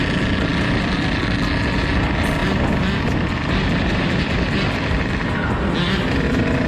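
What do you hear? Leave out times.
Dirt bike engines running steadily at riding speed, with wind noise over the microphone.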